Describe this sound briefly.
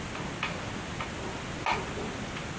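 A small screwdriver working a countersunk machine screw into the Marconi CR100 receiver's metal chassis: a few faint metallic ticks.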